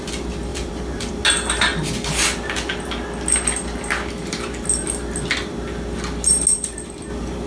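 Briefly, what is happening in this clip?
A small dog nosing at a stainless steel bowl of dry kibble.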